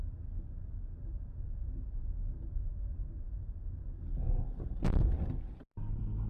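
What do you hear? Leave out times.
Steady low road and engine rumble inside a moving car.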